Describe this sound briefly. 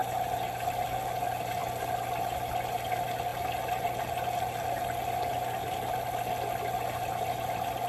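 Submersible water pump (a VIVOSUN 800 GPH) running in the bucket under a 3D-printed hydroponic tower, with water trickling back down through the tower: a steady low hum under an even splashing of water.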